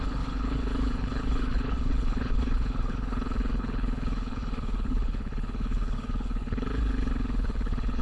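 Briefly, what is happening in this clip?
Dirt bike engine running under load, its note rising and falling with the throttle.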